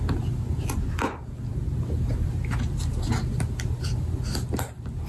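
Fingers handling and opening a hinged gift box: a few scattered light taps and clicks of the panels, the sharpest a little over half a second in and two more near the end, over a steady low hum.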